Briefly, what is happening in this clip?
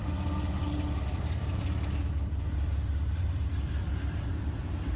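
Freight train of covered hopper cars rolling past, joined by an oncoming diesel freight locomotive on the next track drawing near and passing beneath.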